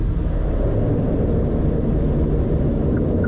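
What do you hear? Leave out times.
Loud steady rumble inside an ATR turboprop's cockpit during the landing roll: engines and propellers running together with the noise of the wheels on the runway.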